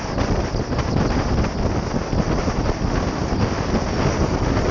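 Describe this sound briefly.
Steady, loud wind noise buffeting a GoPro action camera's microphone on a 2006 Porsche Cayman S moving at about 40 to 50 mph. It covers the car's own road and engine sound.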